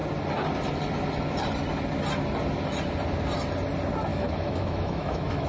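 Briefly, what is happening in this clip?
A large Komatsu PC400LC crawler excavator's diesel engine running steadily while its steel tracks clank and squeak as it travels, with scattered sharp clanks from the track links.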